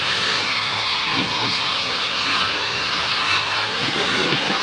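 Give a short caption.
Engine of a railway track-laying gantry machine running steadily, with a constant low hum and a few dull knocks.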